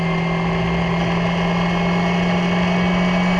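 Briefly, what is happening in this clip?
Skip Barber race car's 2.0-litre SOHC four-cylinder engine at full throttle, heard from the cockpit. Its pitch climbs steadily through each gear.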